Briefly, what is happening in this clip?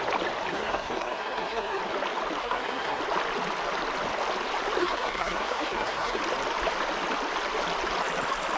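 Water of a shallow river rushing over rocks in a riffle right beside the microphone: a steady, even rush with no breaks.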